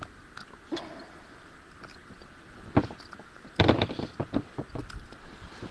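Scattered knocks and clicks of handling on a small fishing boat, with a short burst of clattering about three and a half seconds in.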